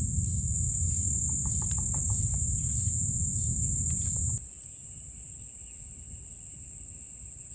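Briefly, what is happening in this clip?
Steady high-pitched drone of a summer insect chorus, continuing through several cuts. For a long middle stretch a louder low rumble on the microphone lies beneath it.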